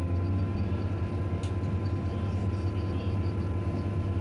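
Steady low drone of a FEVE series 2900 diesel multiple unit running and gathering speed, heard from inside the passenger cabin, with a few faint clicks from the running gear.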